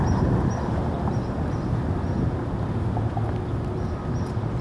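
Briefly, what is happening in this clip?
Downtown street traffic: a steady low rumble.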